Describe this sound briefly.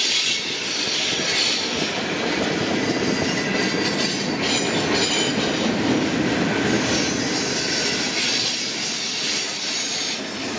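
Freight cars (double-stack container cars, tank cars and gondolas) rolling steadily past close by: steel wheels rumbling on the rail with clicks at the joints.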